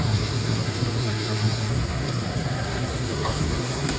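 Barracuda fillets frying in oil in a pan, a steady sizzle under a steady low hum, with a couple of faint ticks about two and four seconds in.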